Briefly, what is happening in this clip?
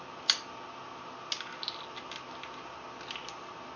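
Small hard plastic clicks and taps as a 3D-printed mini catapult is handled and loaded. Its parts knock against each other and the floor.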